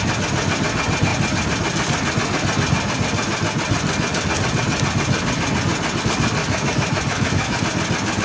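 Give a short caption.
The fishing boat's small deck-mounted engine running steadily.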